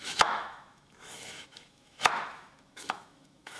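Large chef's knife slicing through the dense central core of a cauliflower on a wooden cutting board: a crunch as each slice goes through, ending in a sharp knock of the blade on the board, three times.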